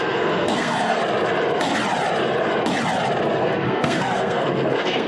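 Pickup-mounted multiple rocket launcher firing a salvo: rockets leave the tubes one after another, about one a second, over a continuous rushing roar with falling pitch sweeps.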